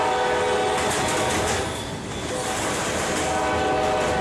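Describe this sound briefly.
CSX freight train passing.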